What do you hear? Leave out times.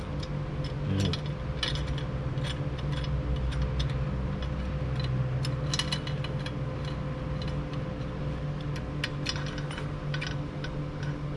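Scattered metal clinks and taps of hand tools and bolts as the crankshaft cover (lower block) is fitted onto a Mazda BT-50 2.2 engine, at irregular times, over a steady hum.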